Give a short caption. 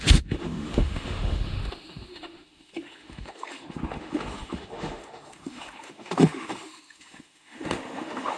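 Kayak paddling heard from inside the cockpit.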